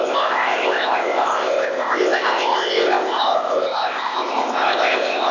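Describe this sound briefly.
Several actors' voices talking and calling out over one another at once, a continuous jumble of overlapping chatter with no single voice standing out.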